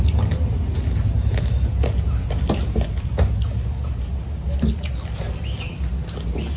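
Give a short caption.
Wet clicking and squelching of rice and curry mixed by hand on metal plates and chewed, with many small sharp clicks.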